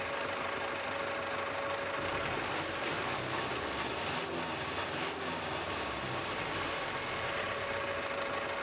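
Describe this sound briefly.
GAZ Valdai truck's Cummins ISF 3.8 four-cylinder turbodiesel idling, heard at the tailpipe: a steady diesel clatter with a thin steady whine over it.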